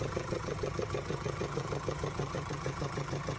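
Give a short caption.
Mercedes OM654 four-cylinder diesel idling with a steady, rhythmic deep blowing noise that seems to come from the air intake: the sign of failed rocker-arm bearings that have damaged the camshaft lobes.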